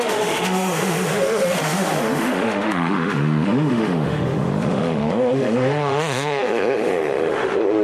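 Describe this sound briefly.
Rally cars, among them a Renault Clio and a Hyundai i20 WRC, driven hard through hairpins. Their engines rev up and drop off again and again through the corners and gear changes, with some tyre squeal.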